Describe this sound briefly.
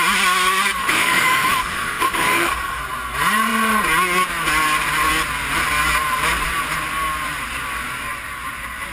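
Motocross bike engine revving hard as the bike is ridden round a dirt track. The pitch climbs again and again as it accelerates and drops sharply when the rider shifts or backs off the throttle, over a steady low rumble.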